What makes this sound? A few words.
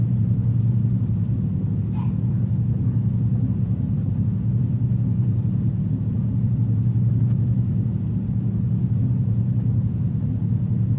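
electrical appliance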